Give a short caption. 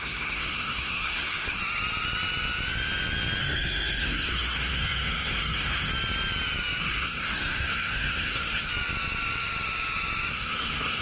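FPV quadcopter's brushless motors and propellers whining, heard from the drone's own camera.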